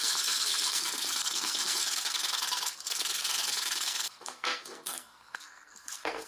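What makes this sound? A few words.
angle grinder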